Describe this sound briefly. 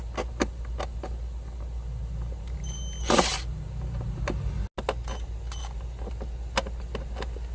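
Scattered clicks and knocks of hands and a tool working on the van's air-conditioning blower fan assembly under the dashboard, over a steady low hum.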